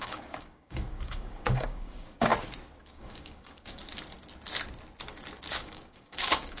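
A foil trading-card pack crinkling in the hands and then being torn open, with irregular rustles and crackles of the wrapper and the box.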